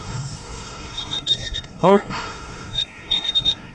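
Handheld metal-detecting pinpointer probe giving quick runs of short high beeps as it is worked in a dug hole, once about a second in and again near the end. The detectorist later suspects the signal is false, a hot rock or a deep nail.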